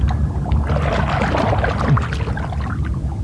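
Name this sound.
water splashing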